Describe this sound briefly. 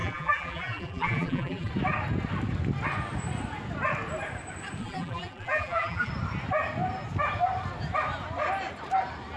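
Several people talking, with a dog barking now and then.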